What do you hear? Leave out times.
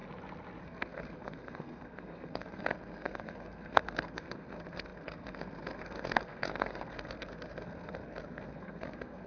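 Bicycle rolling over a gravel path, recorded by a camera on the bike's mount: steady tyre and rattle noise with scattered sharp knocks from bumps.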